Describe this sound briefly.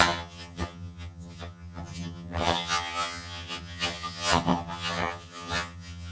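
Irregular clicks, knocks and clinks of coolant hoses and a powder-coated coolant pipe being handled and fitted in a car's engine bay.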